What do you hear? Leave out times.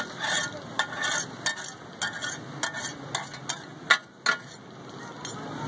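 Metal spatulas clattering and scraping on a large flat iron griddle (tawa) while fish katakut is chopped and turned, with repeated sharp clinks.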